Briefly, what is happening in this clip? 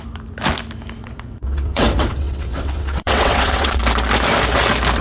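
Plastic instant-noodle packet crinkling and rustling in irregular bursts as it is handled, with a few sharp clicks.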